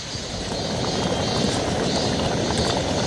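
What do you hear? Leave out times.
Insects, crickets by the sound of them, chirping steadily over a low, even rushing noise.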